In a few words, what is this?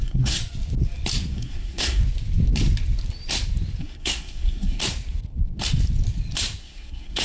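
grass slashing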